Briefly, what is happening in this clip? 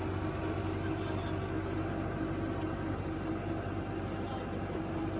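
Massey Ferguson 385 tractor's diesel engine running steadily under load while driving a 9.5-foot rotavator through dry soil.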